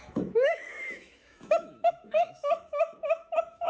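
A person laughing in a quick run of about a dozen short, evenly spaced bursts, about four a second, after a short rising cry near the start.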